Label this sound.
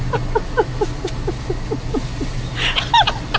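laughter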